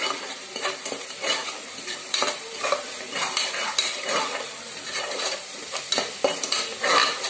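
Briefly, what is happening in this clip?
A spoon stirring and scraping against a metal pot of chicken gravy sizzling on the heat, over a steady frying hiss.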